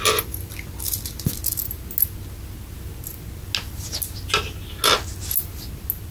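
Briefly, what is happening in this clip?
Small metal rhinestone charms clicking and clinking as they are handled and set down: scattered light clicks at uneven intervals.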